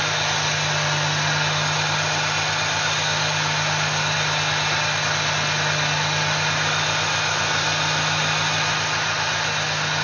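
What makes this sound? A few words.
lathe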